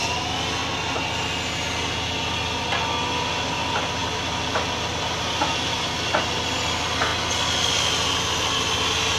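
Sawmill machinery running steadily: a low, throbbing motor hum with a steady high whine above it and faint ticks a little more than once a second.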